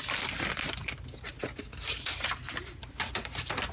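Paper and stiff plastic sheets rustling and crinkling as they are handled, with irregular light clicks and one sharper snap a little over two seconds in.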